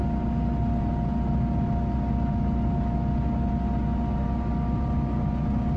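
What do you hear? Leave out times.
BMC Condor bus engine with a blown exhaust, heard from inside the passenger saloon while the bus is under way.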